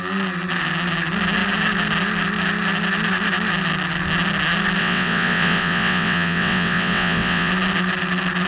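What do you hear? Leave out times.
SK450 quadcopter's brushless motors and propellers running at flight speed, heard close from the camera on the airframe: a loud steady buzzing drone with a hissing whir, its pitch wavering now and then.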